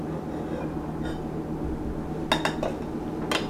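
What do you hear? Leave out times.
A metal knife and spatula clinking and scraping against a metal baking pan and a plate as a slice of frosted cake is cut and lifted out: a few separate clinks.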